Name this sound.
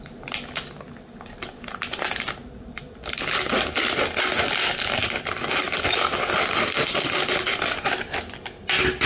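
plastic bag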